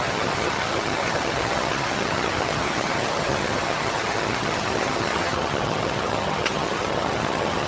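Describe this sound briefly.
A steady, even rushing noise like running water.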